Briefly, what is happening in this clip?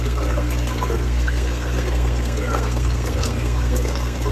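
Aquarium water bubbling and trickling steadily, over a constant low electrical hum.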